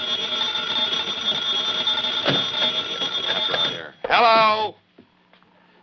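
Telephone bell ringing steadily, a continuous high rattling ring that stops about three and a half seconds in. Shortly after comes a brief, loud, voice-like call that falls in pitch.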